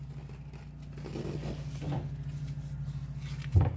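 Upholstered sectional chair pieces being handled and fitted together: soft rustling and knocking, with one heavier thump near the end, over a steady low hum.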